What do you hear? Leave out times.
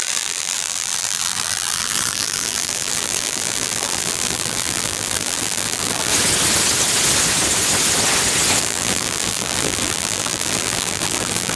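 Vevor Cut 50P plasma cutter cutting 3/16-inch steel flat bar at 30 amps and 50 PSI: a steady hiss of the plasma arc and air jet.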